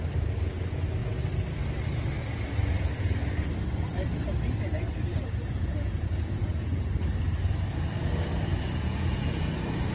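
City road traffic at low speed close by: cars and a motor scooter running and moving slowly, making a steady low drone, with indistinct voices mixed in.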